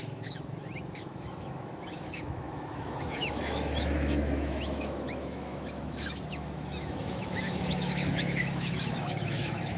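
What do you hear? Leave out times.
A troop of long-tailed macaques giving repeated shrill chirps and squeals while squabbling over food. Road traffic rises and fades several times underneath.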